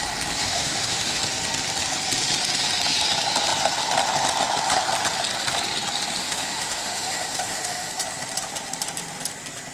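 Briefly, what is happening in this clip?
Märklin H0 NOHAB model diesel locomotive and its train running on metal M-track close by: a steady high motor whine over the rattle and hiss of wheels on the track.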